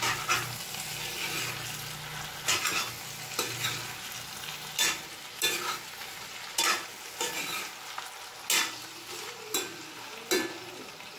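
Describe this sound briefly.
Chicken and jackfruit pieces sizzling in a cast-iron kadai while a wooden spatula stirs them, knocking and scraping against the pan over and over.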